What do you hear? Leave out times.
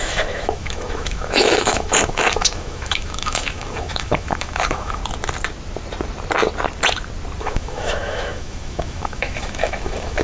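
Close-miked eating: wet chewing and crunching of curried prawns and rice eaten by hand, full of sharp mouth clicks.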